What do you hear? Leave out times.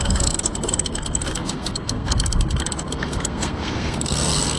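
Daiwa Saltist spinning reel clicking rapidly as it is worked against a hooked, hard-pulling crevalle jack.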